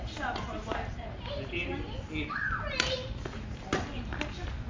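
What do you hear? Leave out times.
Badminton rally: sharp clicks of rackets striking a shuttlecock again and again, echoing in a large hall.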